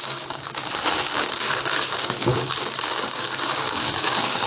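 Crinkly plastic wrapper of a pack of sponge cakes being opened and handled, a continuous crackling rustle that grows louder about a second in.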